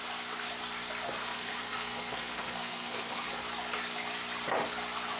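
Steady background hiss with a low, even hum, and one short knock about three-quarters of the way through.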